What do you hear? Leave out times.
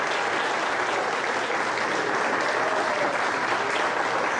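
Audience applauding, a dense steady clapping that holds at an even level, with a few voices calling out over it.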